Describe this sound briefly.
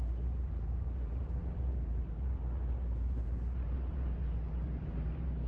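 The MS Sonoma ferry's diesel engines running with a steady low drone, water splashing from the hull's discharge outlets.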